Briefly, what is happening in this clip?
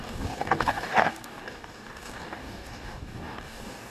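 Mountain bike riding fast down a dirt and gravel trail: tyre roar and frame rattle mixed with wind rushing over the microphone.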